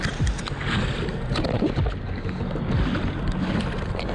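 Kayak paddling: splashes of paddle strokes and water sloshing against a plastic sit-on-top kayak hull, in irregular bursts, the loudest about one and a half seconds in.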